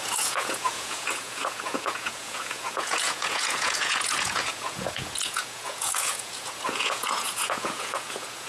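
A person chewing French fries close to the microphone: faint, irregular wet mouth clicks and soft crunches.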